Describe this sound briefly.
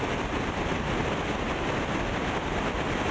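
Whitewater of a mountain creek rushing and cascading over boulders: a loud, steady, unbroken rush.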